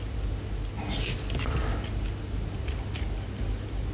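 A few faint, scattered clicks and taps of hard plastic parts: a Transformers robot toy being handled and moved through its transformation.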